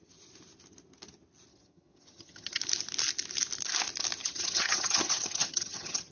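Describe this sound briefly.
Foil wrapper of a hockey card pack crinkling and tearing as the pack is opened.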